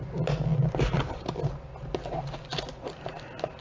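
Chrome baseball cards being handled and shuffled in the hands: a few light clicks of card stock, the sharpest about half a second in, and faint rustling.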